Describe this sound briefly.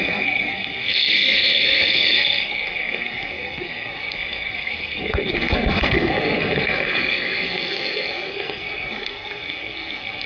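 Scuba diver breathing through a regulator underwater.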